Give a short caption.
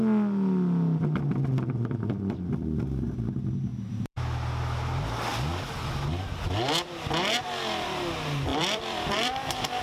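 Ford Focus hatchback engine revved again and again through its twin centre exhaust, each rev climbing quickly and dying away more slowly.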